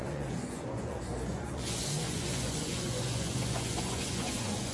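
A steady hiss that starts suddenly about two seconds in and keeps going, over a constant low hum.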